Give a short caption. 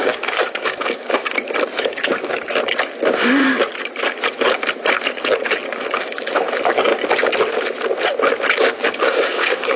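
Close-miked chewing of boiled octopus tentacle: continuous wet, sticky mouth sounds with many small clicks.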